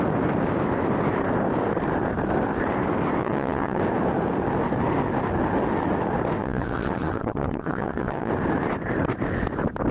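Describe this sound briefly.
Wind buffeting the microphone of a GoPro aboard a motor tender, over a steady rush of boat and water noise.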